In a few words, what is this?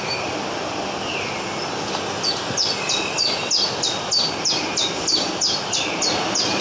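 bird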